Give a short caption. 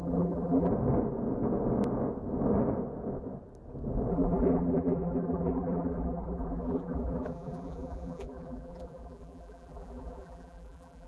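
Fuego volcano's explosive ash eruption.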